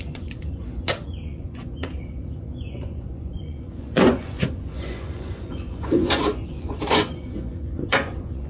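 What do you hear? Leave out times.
Hand tools and loose bolts clinking and knocking on metal as the bolts and nuts of a Jeep Wrangler's transmission crossmember are worked loose: scattered sharp knocks.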